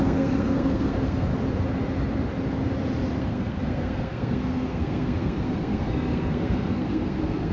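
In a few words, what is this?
electric locomotive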